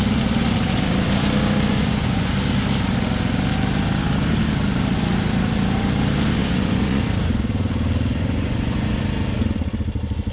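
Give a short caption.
ATV engines running.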